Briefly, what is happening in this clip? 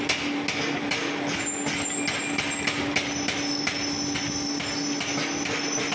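Belt-driven mechanical power hammer forging red-hot steel: rapid, regular hammer blows on the workpiece over a steady machine hum.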